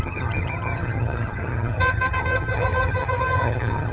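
Noisemakers in a marching crowd: a whistle blown in a quick trill of short chirps at the start, then, about two seconds in, a horn sounds one held, pulsing note for about a second and a half, over steady crowd chatter.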